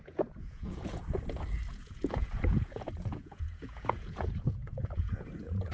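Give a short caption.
Small waves slapping and knocking irregularly against the hull of a drifting jetski, over a low rumble.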